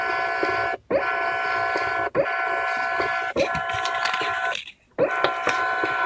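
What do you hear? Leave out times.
Dymo LabelWriter 450 thermal label printer running and feeding labels out.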